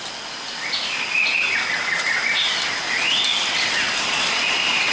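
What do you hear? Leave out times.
Jungle ambience fading in: assorted bird calls and chirps over a steady high insect drone.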